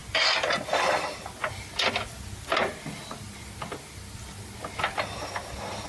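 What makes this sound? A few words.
lathe tool rest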